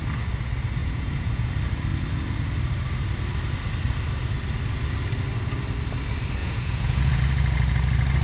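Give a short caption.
Motorcycle engines idling and pulling away in a group, under the steady low rumble of the camera bike's own engine.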